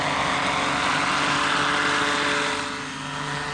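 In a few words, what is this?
RC helicopter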